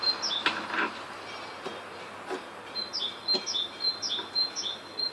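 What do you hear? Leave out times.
A songbird sings three bouts of a short, high two-note phrase repeated several times. A few sharp knocks and clicks come from the wooden lever and carriage of a homemade drill press being handled.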